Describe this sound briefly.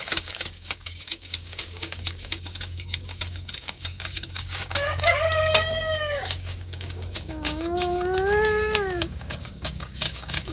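Irregular clicks, knocks and rustling.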